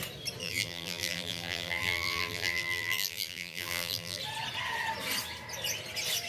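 Many caged canaries chirping and twittering at once, with a few short whistled notes and brief wing flutters.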